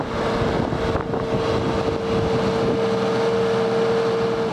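New Holland Versatile TV140 bi-directional tractor's six-cylinder diesel engine running as the tractor drives, with a steady high whine that stops near the end.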